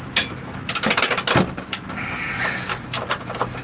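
Half-inch ratchet wrench clicking in short, uneven strokes as the upper shock mounting bolt is cranked tight.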